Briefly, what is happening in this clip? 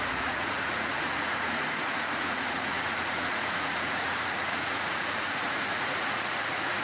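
Small waterfall pouring and splashing down a sloping rock face: a steady rush of water.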